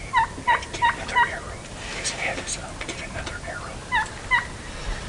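Turkey calling: a quick run of four short notes, each dropping in pitch, then two more a few seconds later.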